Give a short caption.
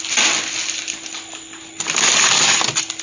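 Frozen food packets in plastic bags being handled in a freezer.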